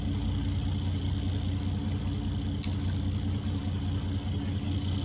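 Boat engine running steadily at low speed, a continuous low drone, with a single sharp click about two and a half seconds in.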